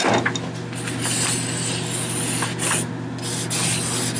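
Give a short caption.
Repeated rubbing and brushing strokes of hands handling a fabric-wrapped lattice wall hanging against paper, over a steady low hum.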